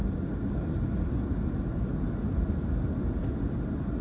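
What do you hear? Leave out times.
Steady low rumble of a car driving along a snow-covered highway, tyre and engine noise heard from inside the cabin.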